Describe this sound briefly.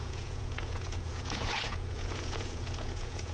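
Hands squeezing and raking a heap of fine powder, crumbling its clumps: soft crunching and swishing.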